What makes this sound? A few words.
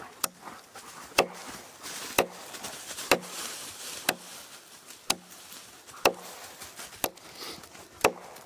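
hatchet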